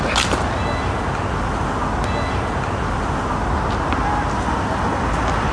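Tennis racket striking the ball on a serve: a sharp pock right at the start and another knock about half a second later. After that only faint, scattered ball sounds over a steady low background rumble.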